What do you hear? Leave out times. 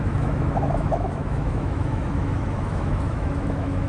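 Old school bus's engine running at a steady freeway cruise through a straight-pipe exhaust, heard from inside the cab with road rumble.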